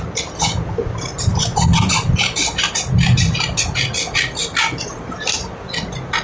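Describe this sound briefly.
Scissors cutting a circle out of a sheet of A4 paper: a long run of quick, crisp snips as the blades close again and again, with a few soft low thumps.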